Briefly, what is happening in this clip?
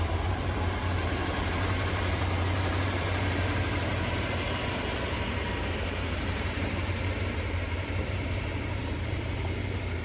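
FrontRunner commuter train pulling away on a curve.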